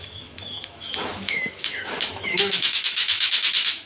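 Clacker balls (two green plastic balls on a string) knocked together in a fast, even run of sharp clacks, about ten a second, starting about two and a half seconds in and stopping near the end.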